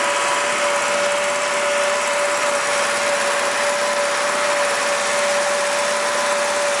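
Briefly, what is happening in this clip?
John Deere tractor's diesel engine running steadily while it pulls a disc harrow through the soil.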